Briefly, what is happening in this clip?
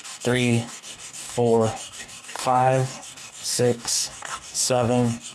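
Cobalt block plane iron in a honing guide stroked back and forth on WD-40-lubricated abrasive lapping film over glass (Scary Sharp sharpening), honing a micro bevel.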